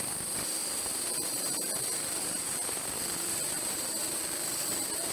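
Electric coffee grinder running steadily under load as it grinds roasted coffee beans to powder: a dense, even mechanical rush with a high-pitched whine on top.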